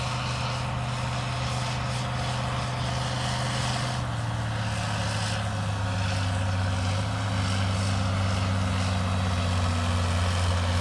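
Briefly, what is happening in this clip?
International Harvester 5488 tractor's six-cylinder diesel engine running steadily under load as it pulls a strip-till bar and fertilizer commodity cart, growing louder as it comes closer.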